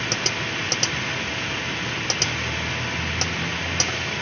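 Computer mouse clicking over faint room hiss: a handful of short sharp clicks, several in quick pairs, with longer gaps between them.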